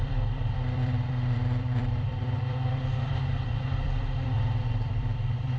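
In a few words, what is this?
car engine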